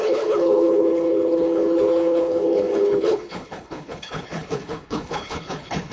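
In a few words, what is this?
steam locomotive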